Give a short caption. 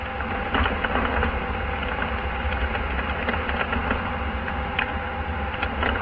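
Van cab interior while driving: steady engine and road noise with a low rumble and an even drone, and scattered light clicks and rattles.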